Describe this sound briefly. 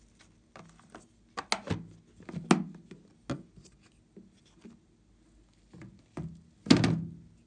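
Hard plastic toy case being handled and opened: a run of sharp clicks, knocks and clatters.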